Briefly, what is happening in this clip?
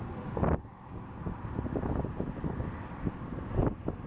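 Wind buffeting the microphone outdoors, a low rushing rumble with irregular sharp gusty bursts.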